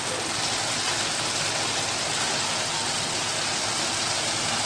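Ground pork with diced carrots and potatoes sizzling gently in a wok: a steady, even hiss.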